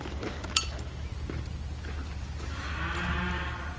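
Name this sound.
farm animal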